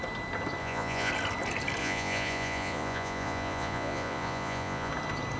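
Water poured steadily from a plastic jug through a funnel into a Peugeot 206's coolant expansion tank, trickling and splashing, as the cooling system is filled and bled of air.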